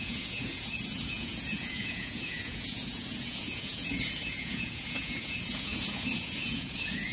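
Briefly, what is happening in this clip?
Steady high-pitched drone of insects, with a few short bird calls now and then.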